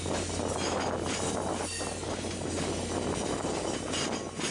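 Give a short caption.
A VIA Rail passenger train passing close, led by an F40PH-2 diesel locomotive. The locomotive's engine gives a deep, steady rumble that swells as it draws near.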